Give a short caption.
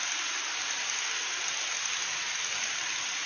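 KATO N-scale model train running on the track: a steady rushing hiss of wheels on rails and the motor.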